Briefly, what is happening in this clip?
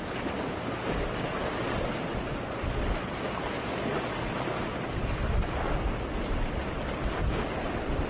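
Wind buffeting the microphone in irregular low gusts over the wash of choppy sea water.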